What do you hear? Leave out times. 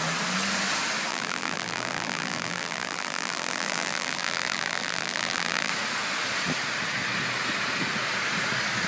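Cars driving through shallow floodwater, their tyres splashing and sending up spray, over the steady rush of flowing floodwater.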